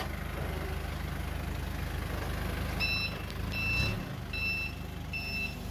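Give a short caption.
Forklift engine running while its reversing alarm beeps in three runs.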